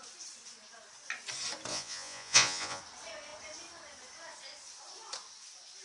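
Hand tools and fine silver wire being handled on a wooden workbench: a few light clicks and knocks, the sharpest about two and a half seconds in.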